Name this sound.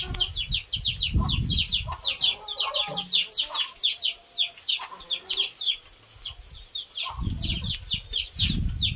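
birds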